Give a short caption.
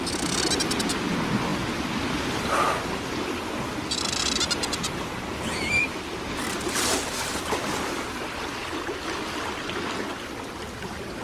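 Water trickling and splashing, with scattered bird calls: short chirps and two fast high trills.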